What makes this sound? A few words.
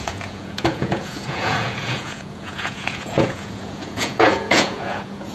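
metal tools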